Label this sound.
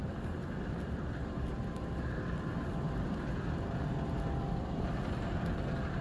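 terminal ambience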